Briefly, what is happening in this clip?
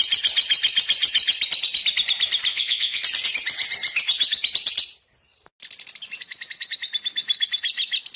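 Lovebirds singing in a long, fast, unbroken chatter of high chirps and trills.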